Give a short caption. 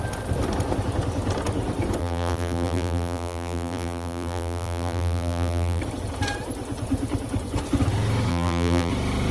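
Motorcycle engine running over a rough gravel track, recorded by a phone on a helmet mount: a low rumble that swells and eases several times, with a few sharp knocks.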